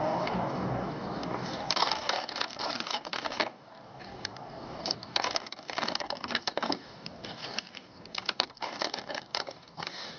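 Handfuls of carp pellets and sweetcorn dropped into the plastic hopper of a bait boat. The small hard pellets rattle and patter onto the plastic in about three clusters of rapid clicks.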